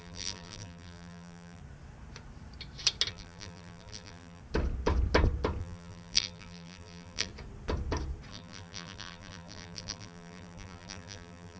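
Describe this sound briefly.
Ratchet wrench clicking in quick runs, three separate times, as the bolts of a brake caliper are loosened and backed out. Scattered light metal clicks and clinks fall between the runs.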